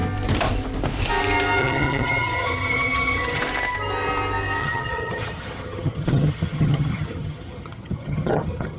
"Evening return home with break in the time of COVID19" Soundwalk
Chapter CIX of Ascolto il tuo cuore, città. I listen to your heart, city
Thursday, June 18th 2020. Back San Salvario district, through Porta Susa and Porta Nuova railway station one one hundred days after (but day forty-six of Phase II and day thirty-three of Phase IIB and day twenty-seven of Phase IIC and day 4st of Phase III) of emergency disposition due to the epidemic of COVID19.
Start at 11:03 p.m. end at 11:58 p.m. duration of recording 55’37”
As binaural recording is suggested headphones listening.
Both paths are associated with synchronized GPS track recorded in the (kmz, kml, gpx) files downloadable here:
Go to similar path n.47 “"Morning AR with break in the time of COVID19" Soundwalk